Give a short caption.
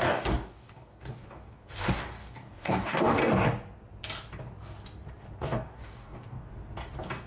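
Cored green bell peppers being set down one after another on a parchment-lined metal baking sheet: irregular light taps and paper rustling.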